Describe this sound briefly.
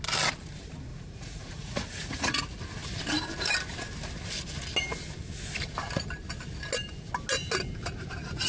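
Camping gear being handled: a zipper, with stainless-steel containers and cookware clinking, knocking and scraping in irregular, scattered clicks.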